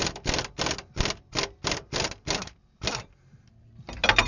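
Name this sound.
impact wrench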